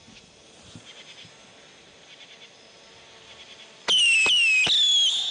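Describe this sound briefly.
A Boomer Fireworks Silvery-Hawk 61-shot cake firing Saturn missiles. The fuse catches with a burst of hiss.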